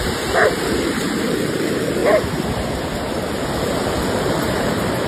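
Steady rush of ocean surf, with two short dog barks, one about half a second in and another a little before halfway.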